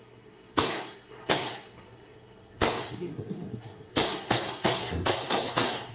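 Gas blowback airsoft pistol (B&W/Poseidon M92 Beretta replica) firing, each shot a sharp crack as the slide cycles. Three spaced single shots are followed by a quick string of about nine shots, roughly four a second.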